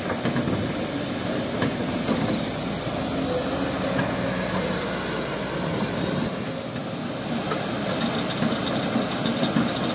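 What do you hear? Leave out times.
Kobelco SK200 hydraulic excavator's diesel engine running steadily as it digs and loads river sand and gravel into a dump truck.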